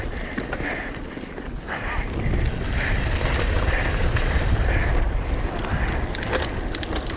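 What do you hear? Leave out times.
Wind buffeting the microphone and tyres rumbling over a dirt trail as a mountain bike rolls downhill at speed.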